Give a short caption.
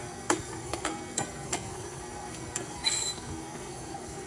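Tilt-head stand mixer running at low speed with a steady motor hum, its flat beater creaming cream cheese, butter and powdered sugar into icing. Scattered light clicks and taps run through it.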